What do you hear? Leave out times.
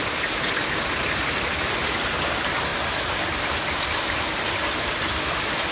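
Heavy rain falling steadily as an even hiss.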